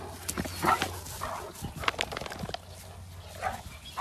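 Two Great Danes romping on grass, their paws thudding on the ground, with a few short dog huffs.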